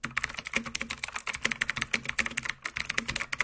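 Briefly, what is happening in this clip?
Fast typing on a computer keyboard.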